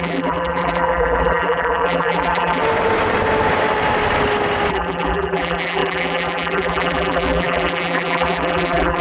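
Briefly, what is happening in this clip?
1935 Morgan three-wheeler's engine running steadily under way.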